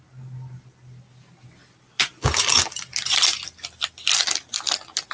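Crinkling, rustling and light clicking of small objects being handled and rummaged through, starting about two seconds in, in a search for a tool to loosen a knob.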